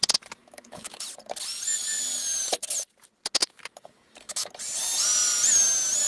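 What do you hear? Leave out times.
High-speed rotary tool with an abrasive cutoff wheel grinding into a chainsaw's steel muffler cap to enlarge its exhaust ports. It gives a high-pitched whine over a grinding rasp, in several bursts broken by sudden stops, with a quieter spell early on.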